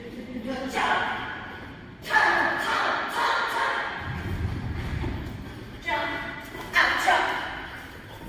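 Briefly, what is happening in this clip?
Indistinct voices echoing in a large hall, in several short bursts, with a few thuds.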